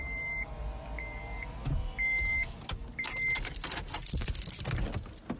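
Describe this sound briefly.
Gunfire heard from inside a car.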